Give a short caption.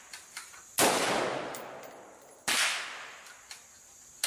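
Semi-automatic AR-15 rifle in .223/5.56 firing single shots at a steel plate.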